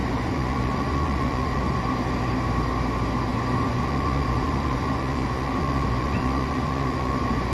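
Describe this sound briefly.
Steady mechanical hum of café machinery with a low drone and a few faint steady tones.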